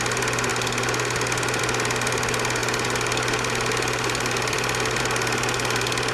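A steady mechanical running noise: a low hum under a fast, even clatter that does not change.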